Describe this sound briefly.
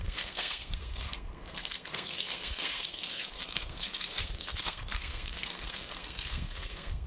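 Plastic garment packets and a courier bag crinkling and rustling as they are handled, over a low rumble.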